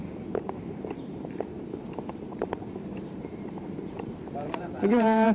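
Motorbike rolling slowly up a paved driveway: a steady low rumble of engine, road and wind noise with scattered small knocks. Near the end, a man's voice calls out briefly.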